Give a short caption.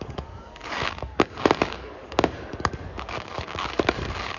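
Fireworks display.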